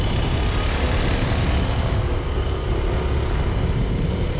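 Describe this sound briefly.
Motorcycle riding along a road: its engine running steadily under heavy wind rush on the microphone.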